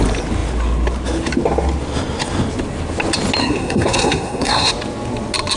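Light metal clinks and scraping from gloved hands working a connecting rod cap on the crankshaft of a stripped 2.4-litre G4KE engine, with a few sharp ticks in the second half.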